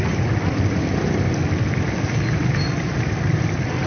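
Fish and chicken deep-frying in a large iron karahi, the oil bubbling and sizzling, over a loud steady low rumble.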